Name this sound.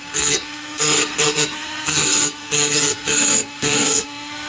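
rotary tool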